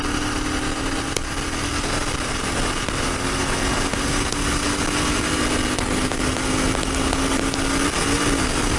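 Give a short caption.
Royal Enfield Continental GT 650's parallel-twin engine pulling at speed under heavy wind rush on the microphone.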